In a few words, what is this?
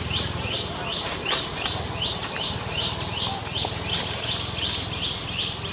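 insect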